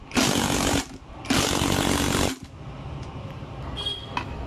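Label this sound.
impact wrench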